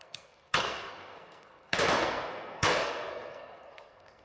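Three shotgun shots, about a second apart, each report dying away slowly over a second or more.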